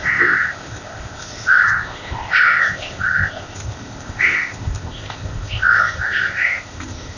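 Crows cawing: about eight short harsh caws, some coming in quick runs of two or three.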